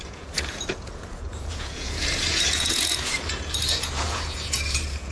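Spinning fishing reel being cranked and handled: a few sharp clicks early, then a stretch of rapid mechanical rattling, over a steady low hum.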